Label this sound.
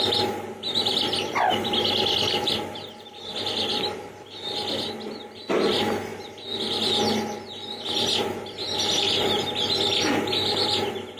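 chicks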